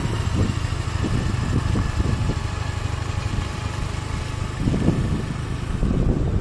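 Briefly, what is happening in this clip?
Engine of the small vehicle carrying the camera, running steadily at cruising speed.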